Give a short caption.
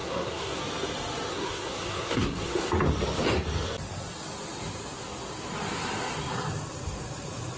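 S&D 7F 2-8-0 steam locomotive 53808 hissing steadily with steam at the platform, with a few sharp knocks.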